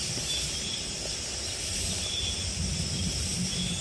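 Summer forest ambience: a steady high insect drone with faint short chirps now and then, over a low rumble of wind. Near the end a second, higher-pitched insect buzz sets in.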